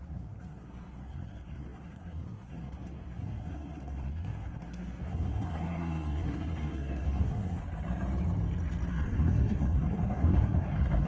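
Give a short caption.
Car engine revving hard.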